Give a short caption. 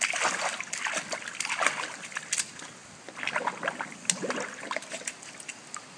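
Swimming-pool water splashing and sloshing as a Weimaraner dog works at it from the edge to fish out a frisbee.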